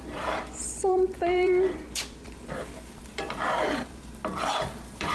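A utensil scraping and stirring scrambled eggs around a cast iron skillet in irregular strokes, over a light sizzle of egg cooking in butter. A brief pitched sound stands out about a second in.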